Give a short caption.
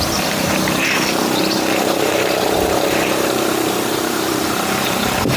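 Steady low hum of a distant motor across the river, with a few short high chirps from birds.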